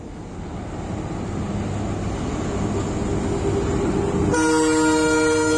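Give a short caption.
ALCO diesel locomotive running, its rumble growing louder as it approaches.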